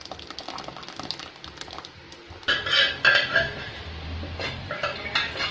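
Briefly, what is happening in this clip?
A metal spoon scraping and knocking against a pan, scraping the last of a thick sugar syrup out over a bowl.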